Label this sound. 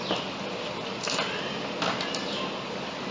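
handling noise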